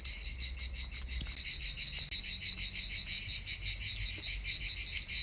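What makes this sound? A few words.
cicada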